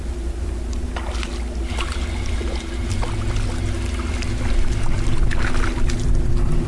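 A hooked crappie being reeled up to the boat on a spinning rod: scattered light ticks from the reel and line, with water splashing and trickling that grows louder from about four seconds in as the fish nears the surface. A steady low hum runs underneath.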